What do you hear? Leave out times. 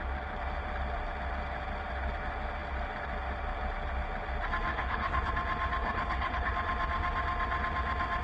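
Drive of a model tug with Voith Schneider propellers, running with a steady mechanical hum heard through the camera mounted on its deck.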